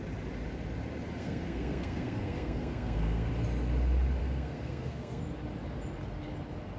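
City street traffic noise with a heavy vehicle's low engine rumble that swells and fades as it passes, about two and a half to four and a half seconds in.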